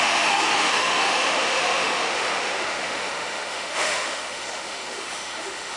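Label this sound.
wind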